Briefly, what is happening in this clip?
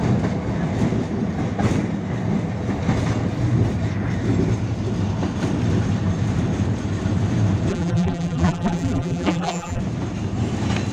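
71-605 (KTM-5) tram in motion, its traction motors humming over a steady running rumble, with the wheels knocking and clacking over rail joints now and then.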